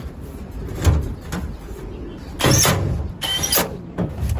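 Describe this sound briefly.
Thin sheet-metal access panel of a washing machine being slid and pushed back into place on the cabinet: a series of metal scrapes and knocks.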